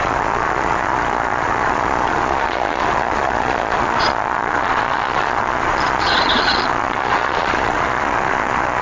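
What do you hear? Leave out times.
Indistinct voices over a steady wash of outdoor noise, with occasional short sloshes and knocks from wading through shallow muddy water.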